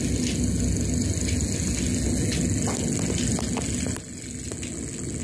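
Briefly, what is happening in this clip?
Battery-powered Railking toy train running on its track on a nearly flat battery: a steady running rumble with wheel rattles and clicks as the locomotive and carriages roll close past.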